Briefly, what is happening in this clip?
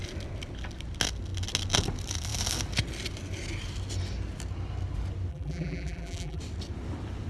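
Small metal rose-headed pins being pushed into a green foam block, making soft scratchy crunches and crackles in irregular bursts.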